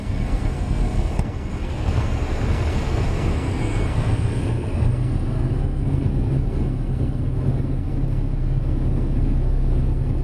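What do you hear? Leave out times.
Pilatus PC-6 Turbo Porter's turboprop engine and propeller, heard from the cockpit.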